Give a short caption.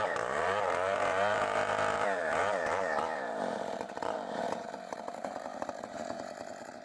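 Stihl MS 381 two-stroke chainsaw ripping lengthwise through a timber beam.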